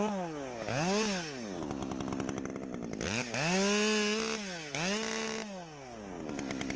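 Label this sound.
chainsaw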